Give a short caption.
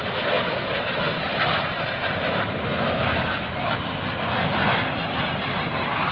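Military jet flying overhead: steady, loud jet engine noise.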